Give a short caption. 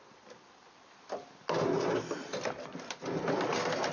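Scraping and knocking of metal against plywood as a built-in oven is slid into its wooden housing unit and trim pieces are pushed into place. Scattered knocks and clicks come first.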